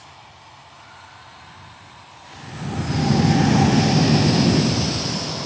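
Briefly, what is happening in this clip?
A choir making unpitched vocal noise rather than singing notes.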